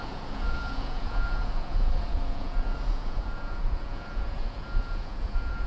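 Back-up alarm on heavy equipment, a steady high beep repeating a little more than once a second, over a loud low rumble of machinery.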